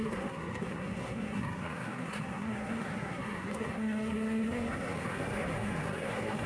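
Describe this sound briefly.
Diesel engines of a tractor and a backhoe loader running under load, the engine speed dropping and picking up again a few times.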